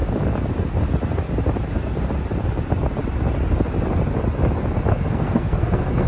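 Alexander Dennis Enviro 500 MMC double-decker bus with a Cummins diesel engine pulling slowly past: a steady, dense low engine rumble.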